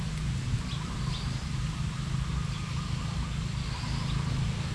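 A vehicle engine running steadily with a low hum. Near the end there are two sharp, loud sounds in quick succession, the second sweeping quickly down in pitch.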